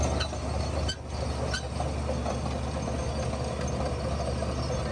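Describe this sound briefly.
Shantui DH17 crawler bulldozer working in sand: its diesel engine runs steadily under load while the steel tracks rattle, with a few brief squeaks.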